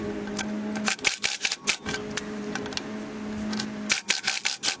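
Milwaukee Fuel cordless impact wrench running driveshaft flange bolts down into the pinion yoke. A steady motor whir alternates twice with stretches of rapid clicking hammering as the bolts snug up.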